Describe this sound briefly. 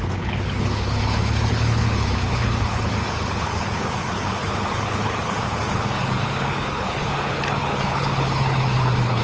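Cars driving on a road: engine and road noise from a Subaru WRX and the camera car close to it, with a heavy low rumble.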